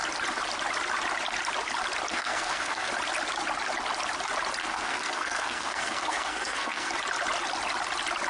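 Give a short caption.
Running water flowing steadily, at a low level.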